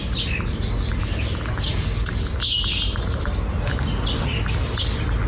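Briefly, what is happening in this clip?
A baby monkey eating.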